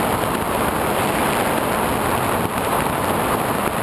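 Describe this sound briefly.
Steady rush of wind and the electric pusher motor and propeller of a SkyWalker 1900 FPV plane in flight, picked up by its onboard camera, with a faint steady hum under the noise.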